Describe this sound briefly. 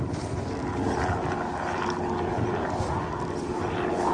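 A steady engine drone with a low hum, running evenly throughout.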